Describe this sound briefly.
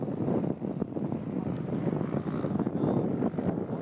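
Loud, steady driving noise of a car moving at speed, engine and road noise running unbroken.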